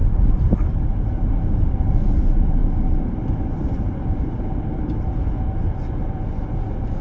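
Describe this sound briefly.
Inside a car: low rumble of the car and its tyres on a snow-covered road, easing off as the car brakes to a stop at a red light.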